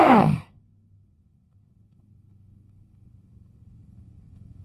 Angry emotions
Angry man emotions reactions fight
man, emotions